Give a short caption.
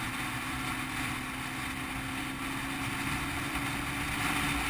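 Motorcycle engine running steadily at highway cruising speed, with wind rushing over the microphone.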